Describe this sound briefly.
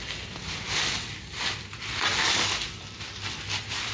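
Plastic bubble wrap crinkling and rustling in irregular bursts as it is handled and unwrapped by hand.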